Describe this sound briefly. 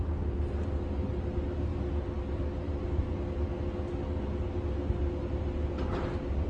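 Steady low rumble and drone with a constant hum, from the machinery of a parked airliner and its boarding bridge, heard at the aircraft door.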